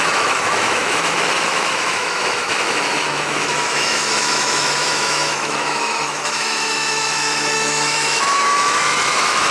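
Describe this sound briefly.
Motorcycle engine and wind rush at speed, heard from on board the bike.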